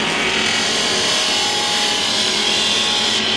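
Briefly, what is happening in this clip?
Axminster wood lathe running while a narrow turning tool cuts into a spinning wooden candlestick blank: a continuous scraping cut over the lathe's hum.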